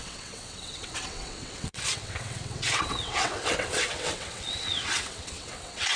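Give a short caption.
Irregular sharp knocks and taps of hand work, some close together.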